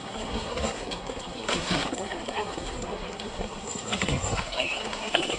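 Cube Acid Hybrid hardtail e-mountain bike rolling over a bumpy grass trail: a steady rough rumble with knocks and rattles from the bike. About four seconds in, a bird starts singing in short warbling phrases.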